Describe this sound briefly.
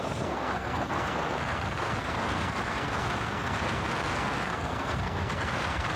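Wind buffeting a camera microphone on a moving vehicle: a loud, steady rush with a low rumble beneath it.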